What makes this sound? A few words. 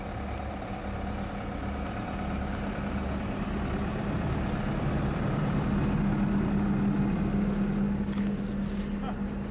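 excavator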